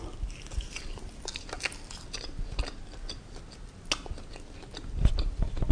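Close-miked ASMR chewing and biting of a soft white snack: scattered wet clicks and smacks, louder about five seconds in.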